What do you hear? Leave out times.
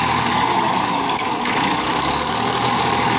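Massey Ferguson 240 three-cylinder diesel tractor engine running steadily under load while pulling a loaded soil trailer through soft ground, puffing black exhaust smoke.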